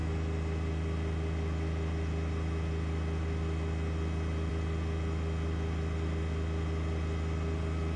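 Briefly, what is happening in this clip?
John Deere 1025R compact tractor's three-cylinder diesel engine running at a steady throttle, a constant low hum with no change in speed.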